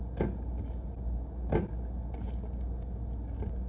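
Two light knocks or clicks about a second and a half apart, with a faint third, over a steady low hum.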